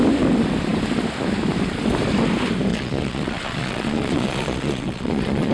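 Wind buffeting the microphone in uneven gusts, with small waves washing on the sandy shore underneath.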